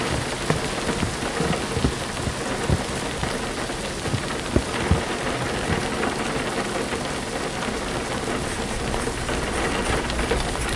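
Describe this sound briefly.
Steady rainfall.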